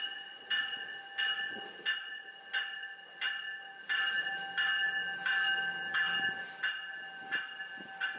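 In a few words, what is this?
train bell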